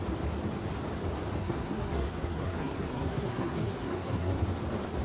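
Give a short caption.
Steady rush of water pouring and splashing off the buckets of a turning mill waterwheel.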